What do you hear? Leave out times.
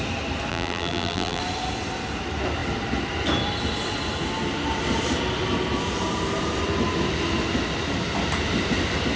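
JR West 225 series electric train pulling away from the platform. Its inverter-driven traction motors give a rising whine as it picks up speed, over a louder rumble of wheels.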